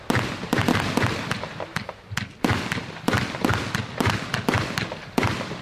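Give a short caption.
Funke Skala 100A fireworks battery firing: a rapid, continuous stream of launch thumps and bursting shells, with a few short lulls.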